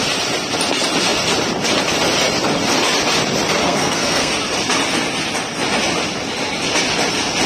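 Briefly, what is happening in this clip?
Passenger train of Pakistan Railways running at speed, heard from inside a coach by an open window: steady running noise of the wheels on the rails.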